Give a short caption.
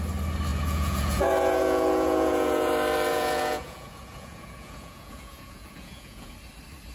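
Freight diesel locomotives passing with a steady low rumble, and a multi-note horn blowing several blasts.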